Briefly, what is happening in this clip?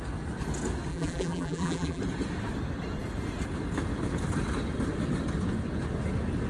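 A Norfolk Southern freight train passing close by: six-axle diesel locomotives rumbling past.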